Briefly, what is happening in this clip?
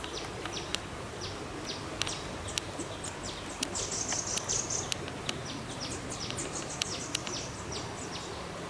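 Birds chirping over a steady background hiss from a shallow stream, with scattered sharp clicks.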